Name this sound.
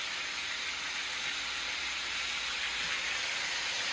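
frying meat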